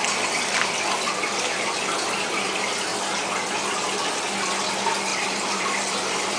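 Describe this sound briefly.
Steady splashing and bubbling of aquarium water where the filter return and air bubbles break the surface, with a faint low hum underneath.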